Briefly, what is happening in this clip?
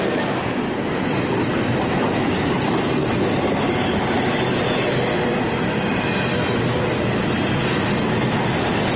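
Double-stack container well cars of a CSX intermodal freight train rolling past at close range: a loud, steady rumble of steel wheels on the rails.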